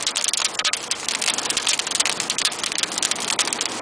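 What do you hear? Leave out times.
Wood fire crackling in a masonry wood-fired oven: burning logs give off a dense, irregular stream of sharp pops and snaps over a soft hiss.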